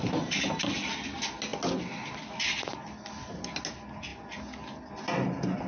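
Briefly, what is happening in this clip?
Scattered plastic clicks and rustling as a washing machine's wiring harness and cable ties are handled and snipped with cutting pliers.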